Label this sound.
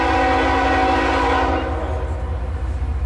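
train horn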